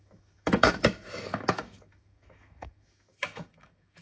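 Plastic lid of a Thermomix being fitted onto its stainless steel mixing bowl: a quick cluster of clicks and knocks about a second in, then a few lighter single clicks.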